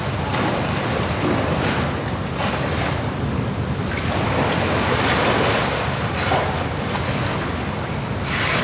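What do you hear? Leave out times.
Polar bears splashing and wrestling in a pool: continuous sloshing and churning water with repeated louder surges of splashing.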